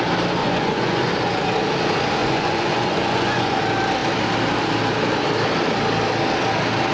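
Small go-kart engines running steadily as several karts drive around the track, a continuous mix of engine tones.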